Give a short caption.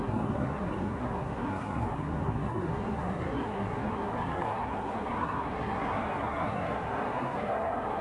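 Jet airliner engines, a continuous loud noise with no break that slowly shifts in pitch.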